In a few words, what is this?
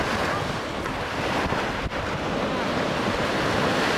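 ocean waves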